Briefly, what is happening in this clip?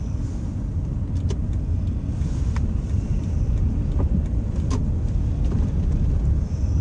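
Steady low road rumble of a car driving slowly on an ice-covered highway, heard from inside the cabin: engine and tyre noise, with a few faint clicks.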